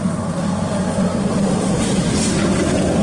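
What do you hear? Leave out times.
A motor vehicle's engine passing nearby.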